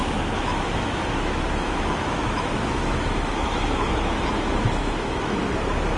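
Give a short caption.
Steady road traffic noise.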